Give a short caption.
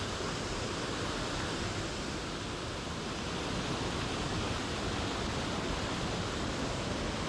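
Waterfall pouring: a steady, loud rush of falling water with no let-up.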